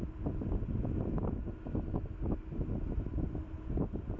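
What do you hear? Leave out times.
Boeing 777-200ER's Pratt & Whitney turbofan engines idling as the airliner taxis onto the runway: a deep rumble with a steady hum, under gusty wind buffeting on the microphone.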